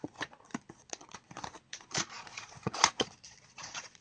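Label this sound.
card packaging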